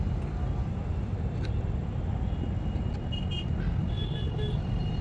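Steady low background rumble, with short high tones about three and four seconds in, and a faint click from a screwdriver driving in the screws that hold a drill's new field coil.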